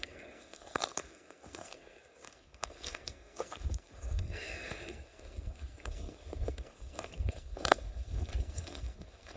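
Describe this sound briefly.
Footsteps walking through dry grass and forest litter, an irregular run of soft crunching steps.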